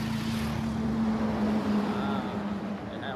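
A small motorbike passes close by on the road, its engine and tyre noise swelling over the first two seconds and then fading. A steady low hum runs underneath.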